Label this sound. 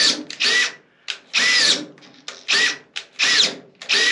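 cordless drill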